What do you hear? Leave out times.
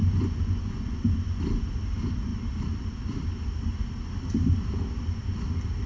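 Nursing mother cat purring, a steady low rumble that pulses unevenly.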